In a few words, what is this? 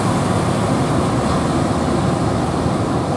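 ocean waves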